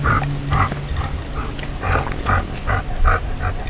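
A man gulping a drink from a glass, a steady run of soft swallows about two a second, heard close up through a clip-on mic.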